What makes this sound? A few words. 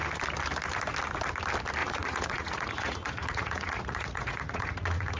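applause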